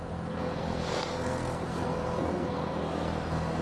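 Small single-cylinder Yamaha 150 motorcycle engine running steadily under way, picking up a little about half a second in, with road and wind noise.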